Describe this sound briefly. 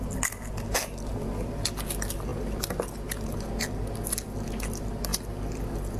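Close-miked chewing of saucy braised shellfish, with many wet mouth clicks and smacks, over a steady low hum.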